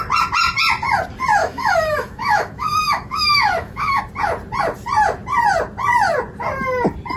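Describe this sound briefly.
Shiba Inu puppy crying and whining.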